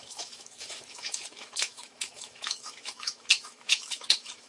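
Close-miked chewing and mouth smacking while eating braised pig's trotters: an irregular run of sharp, wet clicks, several a second.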